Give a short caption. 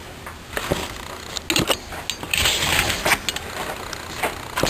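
Knocks, clinks and scraping of a fork handled against a burrito on a paper plate.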